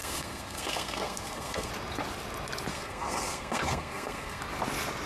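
Light clicks and knocks of a steel electric RV step assembly being shifted and lined up against the underside of a motorhome frame, with a few slightly louder knocks about four seconds in and again near the end.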